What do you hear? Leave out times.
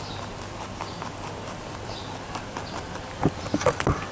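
A rabbit eating cauliflower.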